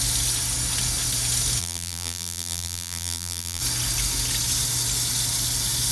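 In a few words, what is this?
kitchen faucet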